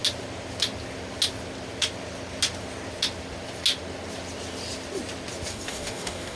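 Seven faint, sharp clicks at an even pace of a little under two a second, ending about three and a half seconds in.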